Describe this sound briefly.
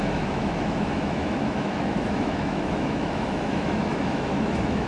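Stockholm Metro C6 subway car running at speed, heard from inside the car: a steady rumble of wheels on rail.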